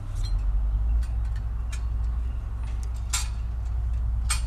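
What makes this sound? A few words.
air rifle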